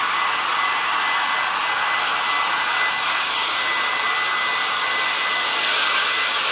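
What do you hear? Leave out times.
Handheld hair dryer running steadily to dry wet water-based paint: a rush of blown air with a steady high whine from its motor.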